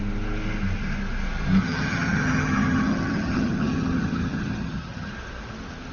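A car driving past, its engine hum and tyre noise swelling to a peak in the middle and the engine sound dropping away about four and a half seconds in, with a brief sharp knock about one and a half seconds in.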